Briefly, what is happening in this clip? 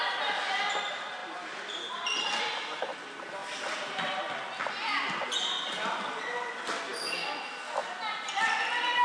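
Floorball play in a sports hall: short clacks of plastic sticks striking the light plastic ball and the floor, with players shouting calls to each other, echoing in the hall.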